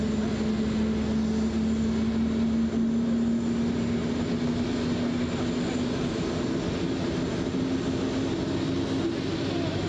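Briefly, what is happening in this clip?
Airbus A380's Engine Alliance GP7200 turbofan starting up.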